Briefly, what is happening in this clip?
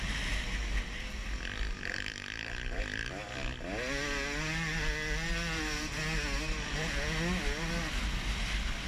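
Dirt bike engine running hard along a motocross track.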